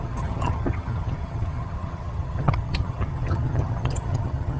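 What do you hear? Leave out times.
Close-miked eating sounds of chocolate mousse cake: scattered soft, wet mouth clicks and smacks of chewing, over a steady low hum.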